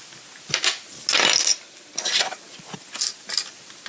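Small plastic Lego pieces clicking and rattling as they are handled and pulled apart: a sharp click about a second in, a short clatter just after, then a few lighter ticks.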